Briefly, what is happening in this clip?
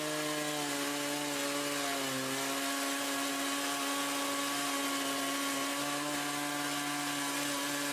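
Husqvarna 365 two-stroke chainsaw running under load as it rip-cuts lengthwise through an oak log.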